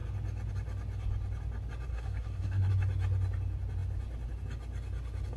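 Wax crayon colouring on paper: a faint run of short, scratchy back-and-forth strokes, over a low steady hum.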